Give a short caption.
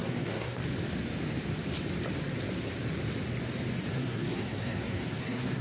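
Insects trilling steadily in high, even pulses.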